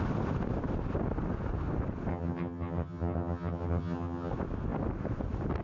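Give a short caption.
Wind buffeting the microphone over the steady rush of bow wave and spray along the hull of a 1928 Fife-built wooden racing yacht sailing fast under sail.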